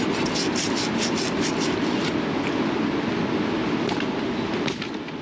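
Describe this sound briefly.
Steady rush of a swollen river.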